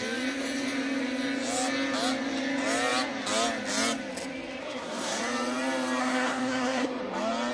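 Several racing snowmobile engines running at high revs, their pitch rising and falling as sleds come through the turn and accelerate away. There are repeated short rising whines early on, then longer climbs in pitch in the second half.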